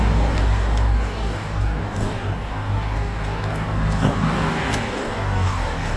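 Road traffic going by: a low vehicle rumble, strongest in the first second and a half and then easing off, with a few light clicks of a spoon against a bowl.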